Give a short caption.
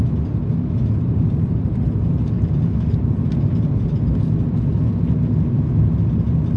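Steady low rumble of engines and airflow inside the cabin of an Airbus A330 airliner as it lands.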